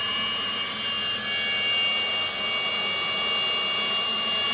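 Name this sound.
leaf blower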